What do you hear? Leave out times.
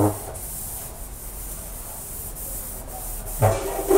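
A hand rubbing adhesive aluminium tape flat onto a satellite dish, a run of quick swishing strokes. A few dull knocks come through.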